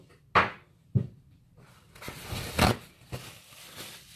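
Kitchen handling noises: a sharp knock about half a second in, a lighter knock a second in, then a rustling clatter near the three-second mark.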